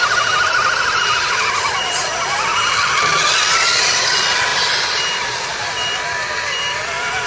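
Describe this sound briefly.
Electric motors and geared drivetrains of RC scale 4x4 crawler trucks whining as they drive through water.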